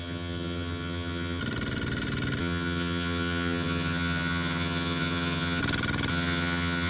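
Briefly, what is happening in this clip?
Single-cylinder diesel engines of Kubota ZT155-type two-wheel walking tractors running under load as the tractors haul trailers of rice sacks through deep mud.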